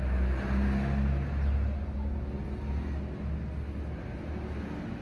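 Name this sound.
vehicle engine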